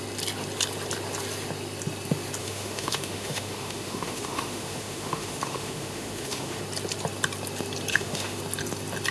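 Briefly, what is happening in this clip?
Shetland sheepdog mother licking and chewing at her newborn puppy's amniotic sac, heard as faint wet smacks and small clicks scattered throughout, over a steady low hum.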